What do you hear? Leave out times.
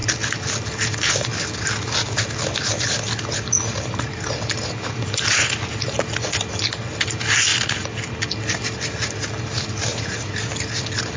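Soft, snowy ice being bitten and chewed close to the microphone: repeated crisp crunching.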